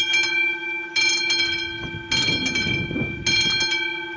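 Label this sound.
crossing bell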